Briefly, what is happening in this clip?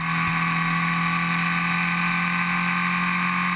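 Onboard sound of a Formula Vee's air-cooled 1200 cc Volkswagen flat-four engine at racing speed. The revs climb.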